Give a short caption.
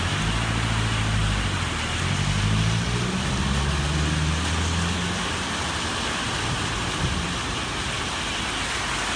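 Heavy rain pouring onto a wet street and pavement, a steady hiss.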